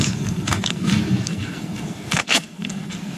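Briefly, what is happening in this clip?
Camouflage duct tape being pulled off the roll and wrapped around a backpack's nylon hip-belt strap: irregular ripping and crinkling bursts with a few sharp clicks, over a steady low background rush.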